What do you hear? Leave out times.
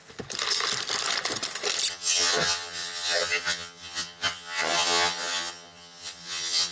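Foil-wrapped Panini Chronicles trading-card packs crinkling and tearing as they are pulled from the box and one is ripped open, in short, faint, irregular bursts.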